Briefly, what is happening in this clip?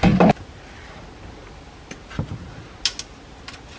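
Plastic model-kit parts handled on a cutting mat.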